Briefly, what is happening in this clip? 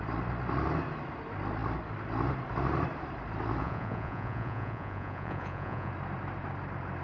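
John Deere 748G-II grapple skidder's diesel engine idling steadily.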